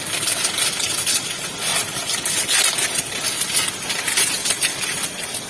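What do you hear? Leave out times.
Crinkling and crackling of a plastic snack wrapper being handled and torn open by hand. A few separate clicks first.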